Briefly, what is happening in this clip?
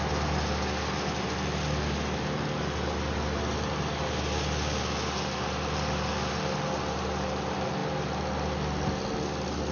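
Vintage farm tractor engine running steadily as it pulls a rotary mower across grass, fading gradually as the tractor moves away.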